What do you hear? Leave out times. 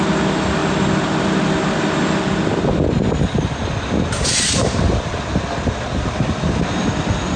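A front-loading garbage truck's diesel engine runs steadily with a held tone on top while its front arms are worked. Later come irregular clunks and one short, sharp air-brake hiss.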